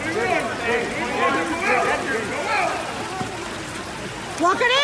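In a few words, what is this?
whistle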